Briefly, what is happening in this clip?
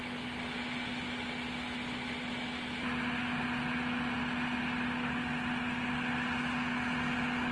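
Rail-mounted track maintenance machine with a hydraulic workhead working close by: its engine runs under a steady wavering whine, with repeated metallic knocks and clacks.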